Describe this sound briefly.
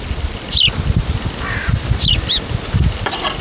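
A bird's short, high chirps, about five of them, each dropping in pitch, over a quiet outdoor background. Soft knocks and a few sharp clicks of a knife cutting dough on a wooden board come in between.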